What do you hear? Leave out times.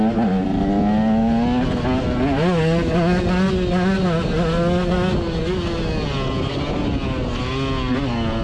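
2006 KTM EXC 125 two-stroke engine with an FMF Shorty silencer, ridden hard.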